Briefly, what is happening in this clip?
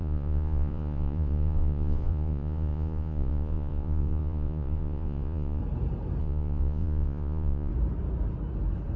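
Cabin noise of a 2007 Toyota 4Runner V8 cruising at about 50 mph: a steady low rumble of tyres, road and engine.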